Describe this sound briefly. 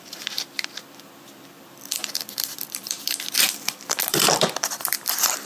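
Foil trading-card pack crinkling and tearing as it is handled and opened by hand.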